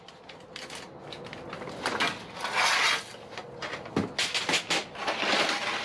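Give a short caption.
Aluminum extrusions clattering and scraping against each other as the pile is handled, a rapid irregular run of metal knocks and rattles.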